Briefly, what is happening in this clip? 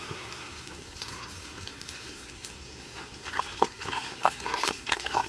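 Wet squelching and squishing of raw pig intestine squeezed and kneaded by hand in a wooden mortar.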